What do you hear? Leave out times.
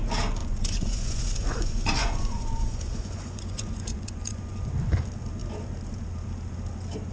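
Rustling, crackling handling noise on the camera's microphone as it is set up.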